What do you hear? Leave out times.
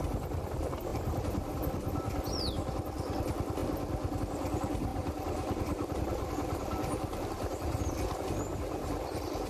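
Yamaha YBR 125's single-cylinder four-stroke engine running at a steady pitch as the motorcycle cruises, heard from on the bike over a heavy low rumble.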